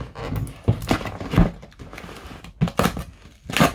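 Hands handling a cardboard mailer box: rustling and scraping of the cardboard, broken by a few sharp knocks and clicks, the loudest about one and a half seconds in.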